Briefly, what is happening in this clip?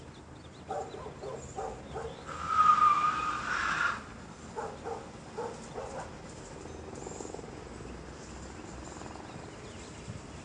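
Short animal calls in repeated bursts over a low steady traffic rumble.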